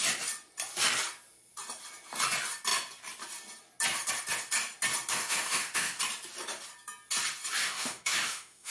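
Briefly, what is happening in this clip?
Steel trowel scraping and smoothing fresh concrete mix into a patch in a slab floor, in quick repeated gritty strokes.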